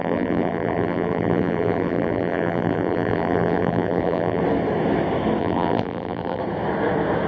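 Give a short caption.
Steady roar of a field of stock cars racing around the speedway, many engines blending into one continuous drone.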